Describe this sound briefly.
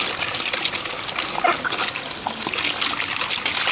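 A stream of running water pouring and splashing onto a hollow plastic mask while hands rub it clean, with a steady trickle and many small splashes.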